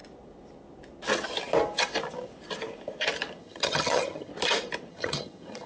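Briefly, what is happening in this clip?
White plastic storage boxes, an IKEA SOCKERBIT box and a thin perforated Daiso basket, handled and set down on a marble tabletop.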